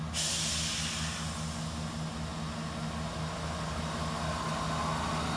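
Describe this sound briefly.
Chiltern Railways Class 168 diesel multiple unit pulling out of the station, its underfloor diesel engines running under load as the coaches pass.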